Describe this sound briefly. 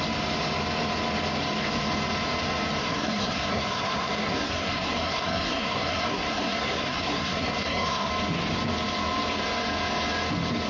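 Kovosvit Compact A35 automatic lathe running, with coolant spraying in the machining area: a steady mechanical din with a few sharp knocks.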